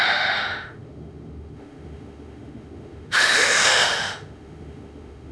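A person sighing twice: a short breathy sigh at the very start, then a sharper, louder one about three seconds in.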